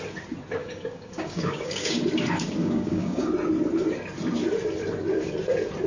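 Water splashing at a bathroom sink as a face is rinsed by hand, with irregular splashes.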